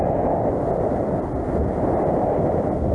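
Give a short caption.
Wind buffeting the microphone.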